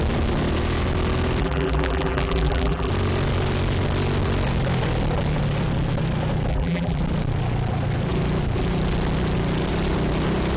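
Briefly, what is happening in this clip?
Kart engine running hard over a lap, heard loud and close from on board. Its pitch climbs along each straight and drops back for the corners, several times over.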